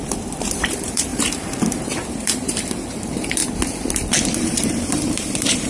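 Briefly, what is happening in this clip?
Wood fire crackling in a small metal camp stove as it catches, with irregular sharp pops.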